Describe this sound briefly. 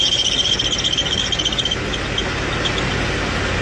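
Car engine running with a loud, steady high-pitched squeal from a slipping accessory drive belt at the alternator pulley.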